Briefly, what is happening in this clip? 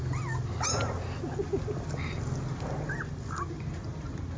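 Young puppies whining and yelping in short high cries that rise and fall.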